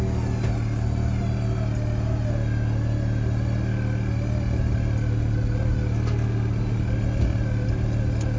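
Electric winch on a Jeep Wrangler JL pulling a strapped boulder, its motor whining steadily under load over the running engine, the whine's pitch wavering slightly.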